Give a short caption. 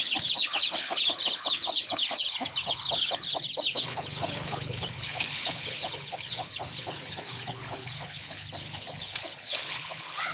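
Chickens clucking.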